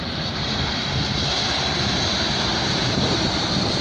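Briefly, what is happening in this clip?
Jet airliner's engines on final approach to land, flying low past. The engine noise builds steadily.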